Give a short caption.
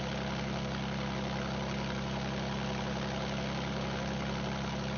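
Rolls-Royce Merlin V12 aero engine driving its propeller.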